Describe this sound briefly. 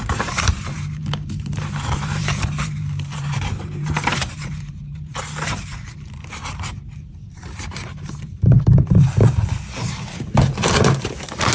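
Pages of a hardback book being turned and riffled by hand: a long run of short paper swishes and flicks.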